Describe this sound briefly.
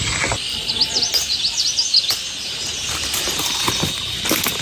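Outdoor rural ambience.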